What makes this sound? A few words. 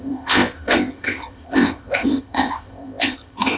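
spatula scraping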